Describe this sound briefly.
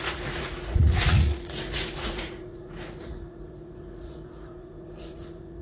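Foil trading-card booster-pack wrapper crinkling and tearing as it is opened by hand.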